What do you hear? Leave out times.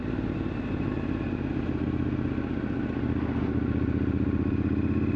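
Triumph Scrambler 1200 XC's 1200 cc parallel-twin engine running while the motorcycle is ridden, its note rising and falling gently several times as the throttle opens and closes.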